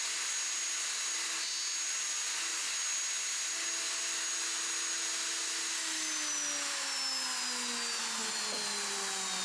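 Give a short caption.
Festool router running at a steady high whine, mounted upside down under a plywood circle-cutting jig, with its bit cutting into the edge of a plywood disc as the disc is turned on a pivot bolt; the cutting noise comes in regular pulses.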